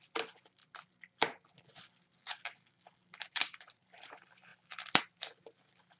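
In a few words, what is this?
bubble wrap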